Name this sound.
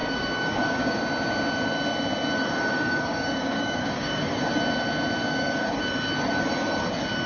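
leaf blower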